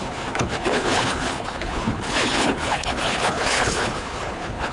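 Rooftop tent fabric rubbing and rustling in irregular scrapes as the protruding wall material is pushed and tucked inward by hand along the tent's side while it is folded closed.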